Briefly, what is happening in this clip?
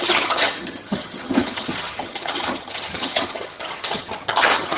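Paper handling: envelopes being torn open and the papers inside unfolded and leafed through, a string of dry rustles and rips.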